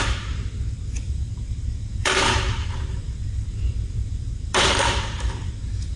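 Three sudden, short noisy bursts about two and a half seconds apart, each fading within about half a second, from M&Ms being sucked up through a paper straw and dropped into a plastic cup, one candy at a time. A steady low hum runs underneath.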